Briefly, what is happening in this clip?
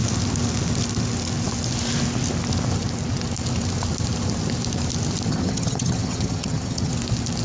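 Small open fire of plastic and paper crackling, with irregular sharp pops and snaps scattered through and a low steady rush underneath.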